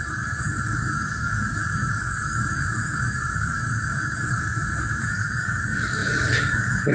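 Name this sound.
gas burner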